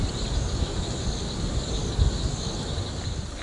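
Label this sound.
insects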